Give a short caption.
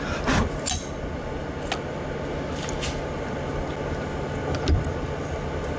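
Light clicks and taps of a metal clevis workpiece being handled and seated in a 3D-printed jig on a mini mill's vise.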